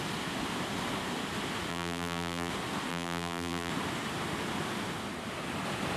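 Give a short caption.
Waterfall in heavy flow, water pouring over a rock face and churning down cascades.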